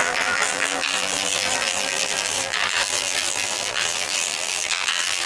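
Chalk writing on a blackboard: sharp taps as the chalk meets the board and short scratchy strokes, coming in small clusters with brief pauses between.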